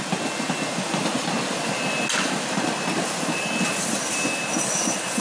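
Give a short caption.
CTA Yellow Line rapid-transit train running past and moving away, its wheels clacking rhythmically over the rail joints.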